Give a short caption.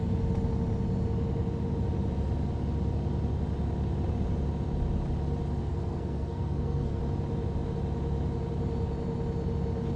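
Natural-gas engine and Voith automatic gearbox of a MAN Lion's City G NG313 CNG articulated bus, heard from directly above the engine at the rear. It runs steadily under way.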